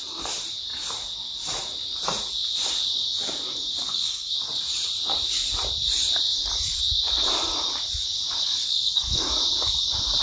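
High-pitched insect chirring, steady with a fast pulsing, over a person's footsteps.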